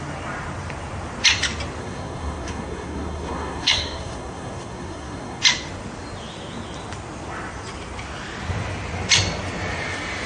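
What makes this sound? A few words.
woodpecker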